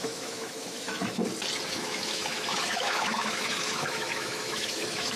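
Hot water running into a basin of chopped cured pork ribs to rinse them, with a steady splashing hiss that grows louder about one and a half seconds in.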